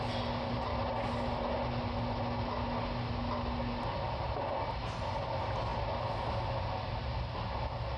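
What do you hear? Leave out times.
Steady rumble and hiss of an active underground steam tunnel, played back over a hall's loudspeakers.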